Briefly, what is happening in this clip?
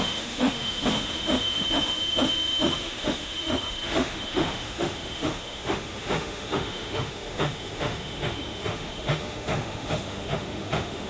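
NSWGR 59 class steam locomotive 5917, a 2-8-2, pulling away with its train.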